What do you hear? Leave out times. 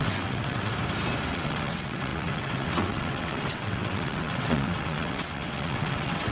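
A steady low machine rumble, like an engine running, with a mason's trowel throwing cement plaster onto a brick wall.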